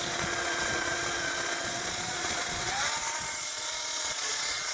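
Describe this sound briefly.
Ryobi 40V 14-inch brushless battery chainsaw running at speed with a steady electric whine. The pitch drops each time the chain bites into the spruce limbs and climbs back when the cut frees, several times over.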